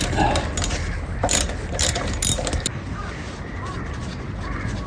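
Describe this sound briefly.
Hand tools clicking and clinking against the metal parts of an engine as bolts and nuts are worked: irregular sharp metallic clicks in two spells.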